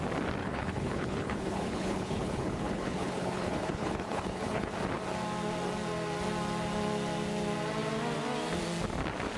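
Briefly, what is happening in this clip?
DJI Phantom 2 quadcopter's electric motors and propellers humming steadily in flight, heard from on board.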